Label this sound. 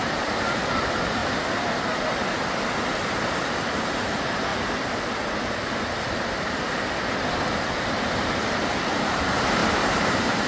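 sea waves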